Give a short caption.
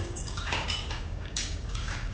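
A person eating by hand, close to the microphone: chewing and lip-smacking on grilled chicken and biryani rice, with many short wet clicks and smacks over a steady low hum.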